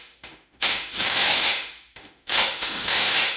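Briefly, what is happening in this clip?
Cordless Kobalt impact wrench run in three short bursts, hammering as it runs fasteners down at the rear wheel hub.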